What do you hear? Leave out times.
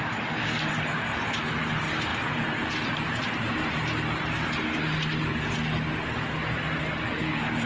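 Steady rain falling at night, with a low wavering hum that swells and fades underneath and scattered faint ticks.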